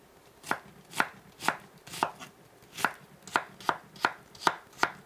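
Chef's knife dicing an onion on a wooden cutting board: a series of sharp knife strikes on the board, about two a second, beginning a little under a second in and quickening slightly toward the end.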